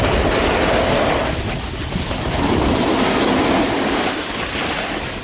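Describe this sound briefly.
Wind buffeting an action camera's microphone on a fast run down a ski slope, with edges scraping over packed snow.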